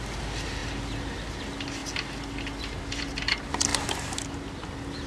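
Drain plug being unscrewed by hand from the Toro Sportlawn reel mower's engine, and hot used engine oil pouring into a plastic drain pan: faint small clicks and a soft pattering trickle, the clicks bunched about three and a half seconds in.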